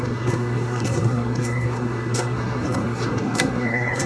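A person chewing food close to the microphone: scattered soft, wet mouth clicks over a steady low hum.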